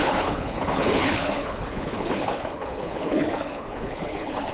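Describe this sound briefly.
Triple Crown RoadRailer intermodal trailers on rail bogies rolling past close by, the wheels rumbling and clanking irregularly on the rails.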